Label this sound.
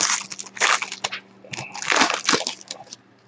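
foil wrapper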